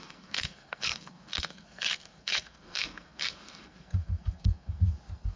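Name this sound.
spice mill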